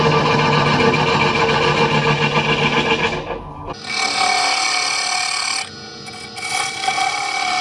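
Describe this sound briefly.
Gouge cutting a maple bowl blank spinning on a Powermatic wood lathe: one long continuous cut.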